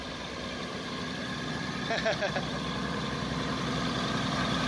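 State Railway of Thailand diesel railcar's engine running, growing steadily louder as the train gets under way from the platform.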